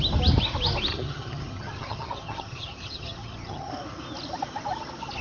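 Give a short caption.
Outdoor ambience with small birds chirping.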